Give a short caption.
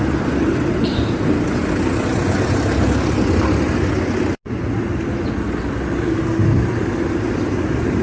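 Steady street traffic noise.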